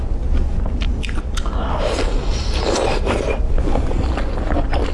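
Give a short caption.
Shells of cooked red shrimp cracking and crackling as they are peeled by hand, with biting and chewing of the meat close to the microphone. The result is an irregular run of crunches and small crackles.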